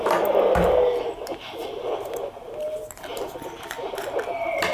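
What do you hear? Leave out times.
Small plastic toy kyber crystals clicking and tapping as they are handled and one is fitted into the slot of a Jedi Holocron toy, with scattered light clicks and a faint steady tone underneath.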